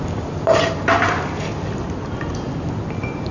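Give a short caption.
Metal spatula scraping and clinking against a pan while cashews and raisins fry in ghee, with a faint sizzle underneath. A dozen or so sharp clinks are spread through it.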